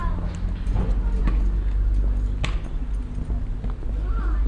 walk over the place at the set up of the annual fall kermess in the center of the city
soundmap nrw - social ambiences and topographic field recordings